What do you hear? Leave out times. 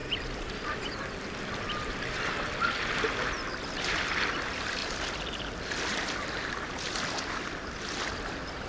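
Outdoor water ambience.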